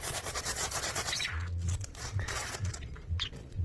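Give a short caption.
A plastic garbage bag rustling and crinkling in repeated bursts.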